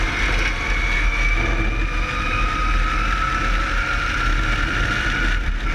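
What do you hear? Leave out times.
Palatov DP1e electric race car at speed: its electric motor gives a high whine that rises in pitch as the car accelerates and falls away under braking several times, over heavy wind rush on the microphone and tyre noise.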